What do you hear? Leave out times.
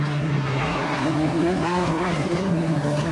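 Mercedes-AMG GT3 race cars' naturally aspirated V8 engines passing at racing speed over several passes. The engine note climbs through upshifts and drops in runs of downshifts.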